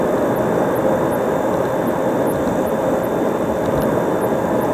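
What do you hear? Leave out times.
Steady road and engine noise of a car driving at highway speed, heard from inside the cabin: an even rumble and tyre hiss with a faint steady hum, unchanging throughout.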